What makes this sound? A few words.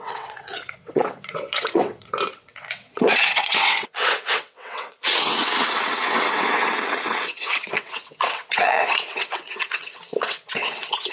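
noodle slurping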